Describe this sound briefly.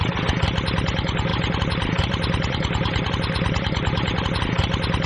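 Birds chirping.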